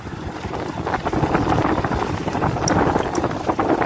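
Motorcycle running at low speed over loose riverbed stones, with many short knocks and clatters from the rough ground and wind buffeting the microphone.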